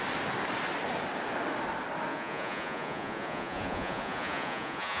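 Crowd of hockey spectators cheering and shouting, a loud, steady roar of many voices.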